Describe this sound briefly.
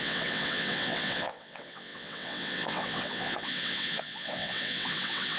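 A knife cutting carrots on a wooden cutting board gives irregular sharp taps and knocks. Behind it a shallow stream trickles and a steady high-pitched drone runs throughout.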